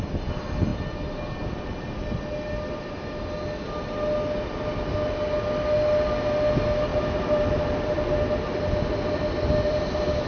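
Renfe Rodalies electric multiple unit moving off and passing close by: a steady electric whine that slowly rises in pitch as it gathers speed, over the rumble and occasional clicks of its wheels on the rails. Near the end a second, higher whine comes in and climbs.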